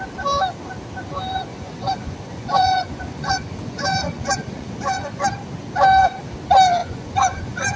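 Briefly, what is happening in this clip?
Geese honking.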